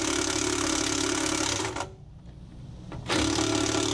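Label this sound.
impact wrench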